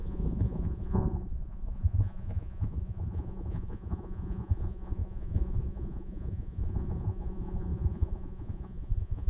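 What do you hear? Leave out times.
Wind buffeting an outdoor camera microphone: a steady, uneven low rumble that swells and eases.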